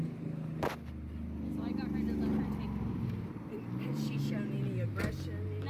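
A motor vehicle engine running, its pitch rising about one and a half seconds in and swelling up and back down again a little before the end, with a sharp click about half a second in and another near the end.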